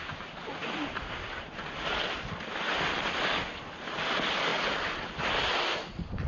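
Fischer skis sliding over soft, wet spring snow: a scraping hiss that swells and fades in surges about a second long. Wind rumbles on the microphone underneath.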